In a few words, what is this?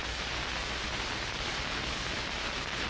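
recording hiss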